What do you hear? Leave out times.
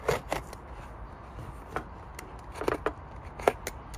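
Utility knife blade cutting and scraping into a sneaker's upper: scattered short scratches and clicks.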